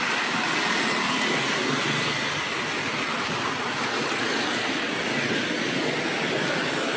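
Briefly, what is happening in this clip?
Steady rushing noise of a moving vehicle, heard from on board.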